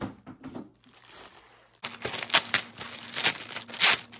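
Clear plastic bag crinkling as hands handle it and pull it open around a boxed package: a few sharp crackles at first, then a denser run of crackles from about two seconds in.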